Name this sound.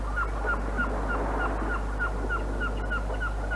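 bird call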